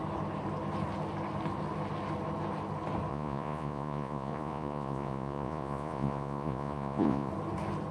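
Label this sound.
spatula stirring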